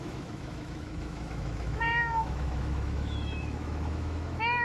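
Cat meowing: two short, high meows about two and a half seconds apart, with a fainter one between them, over a steady low hum.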